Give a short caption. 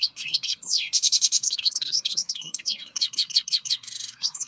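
Caged finch singing.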